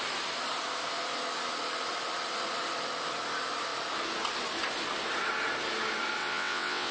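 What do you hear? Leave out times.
Steady din of a garment factory floor where many industrial sewing machines are running.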